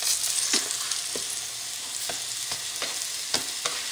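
Coated eggplant slices pan-frying in oil over medium-low heat: a steady, high sizzle with scattered small pops and crackles.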